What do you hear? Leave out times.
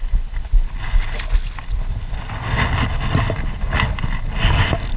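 Shallow river water splashing and sloshing close to the microphone as a hooked salmon is played at the angler's feet, over a low rumble on the microphone.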